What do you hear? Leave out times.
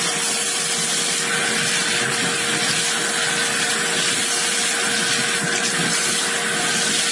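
Kitchen tap running steadily, water splashing over a salt-cured salmon fillet as the salt is rinsed off it in the sink.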